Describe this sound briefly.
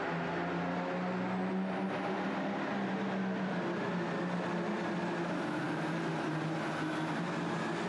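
A super stock pulling tractor's engine runs at full power through a pull.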